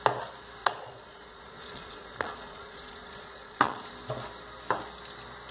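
Wooden spoon stirring a thick vegetable and tomato sauce in a nonstick frying pan, knocking sharply against the pan several times, over a low steady sizzle from the simmering sauce.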